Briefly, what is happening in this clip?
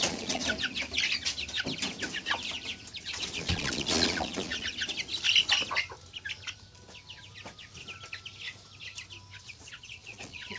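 A hen clucking while her chicks peep.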